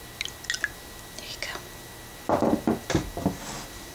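Teaware being handled after pouring: a few light clicks, then, about two and a half seconds in, a quick run of knocks and clinks as the teapot and cups are set down and picked up.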